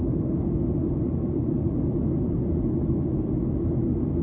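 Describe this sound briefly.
Boeing 737-800 cabin in flight: the steady, unchanging low noise of its CFM56 jet engines and the airflow, heard from a window seat over the wing.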